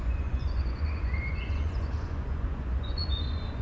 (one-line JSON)
{"title": "Südostviertel, Essen, Deutschland - essen, goebenstr 24, private garden", "date": "2014-04-09 06:15:00", "description": "A second recording, some minutes later - traffic increase\nEine zweite Aufnahme einige Minuten später. Sukzessive Zunahme des Verkehrs.\nProjekt - Stadtklang//: Hörorte - topographic field recordings and social ambiences", "latitude": "51.45", "longitude": "7.03", "altitude": "105", "timezone": "Europe/Berlin"}